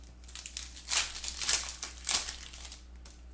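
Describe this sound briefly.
Football trading cards and their clear plastic holders being handled and sorted by hand, making several short rustling swishes and one light tap, over a faint steady low hum.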